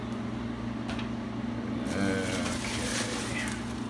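Steady low hum in the room, joined about halfway through by rustling as parts and a plastic bag are handled, with a brief murmur of voice.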